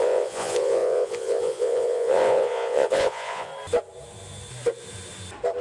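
Steam locomotive whistle sounded in a rapid string of short toots, the pitch bending at the start of each, then a few brief single toots, over the loud hiss of escaping steam.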